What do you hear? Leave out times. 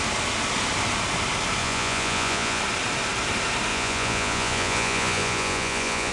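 Soybean and pea dehulling machine running: a steady mechanical noise with a constant hum.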